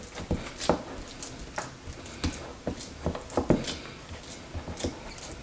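Raw ground-beef meatloaf mixture being pressed and patted by hand into a small metal loaf pan: soft, irregular squishing and patting with occasional light knocks.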